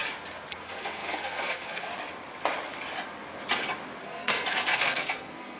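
A machine running steadily, like an engine, with several sharp knocks and a louder burst of clatter around four and a half seconds in.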